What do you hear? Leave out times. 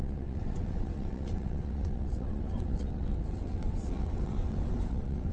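Semi-truck cab interior while cruising on the highway: a steady low engine drone and road rumble.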